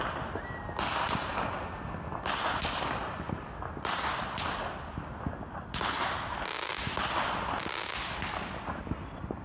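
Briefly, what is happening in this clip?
Fireworks going off.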